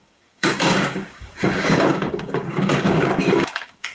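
A clear plastic packet crinkling and rustling as it is handled with rubber-gloved hands while someone tries to tear it open. It starts about half a second in and stops shortly before the end.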